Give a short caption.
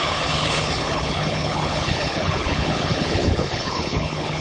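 Jet airliner engines idling: a steady rumble with a high whine held throughout.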